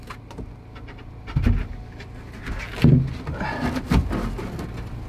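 Coosa composite floor panel being set down into its recess in a boat deck: a few dull thuds and knocks with small clicks as it is placed and pressed into position. The loudest thud comes about one and a half seconds in.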